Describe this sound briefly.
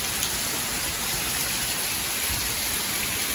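Steady downpour of tropical-storm rain, an even hiss of rain on the ground.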